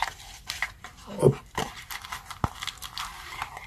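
Scattered small clicks and crinkles of hands handling packaging: a small clear plastic accessory bag being rummaged and small metal vape-mod parts being picked out of the box.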